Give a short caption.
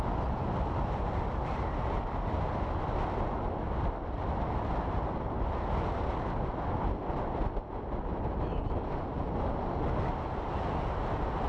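Strong wind buffeting the camera's microphone: a loud, steady rumbling rush that dips briefly a couple of times.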